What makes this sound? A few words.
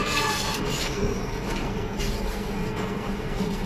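paper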